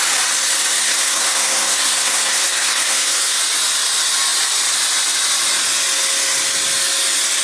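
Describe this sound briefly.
A Euro Fine EF6239 1000-watt handheld vacuum cleaner running in blower mode, a steady rush of air with a steady motor whine, blowing dust out of its filter.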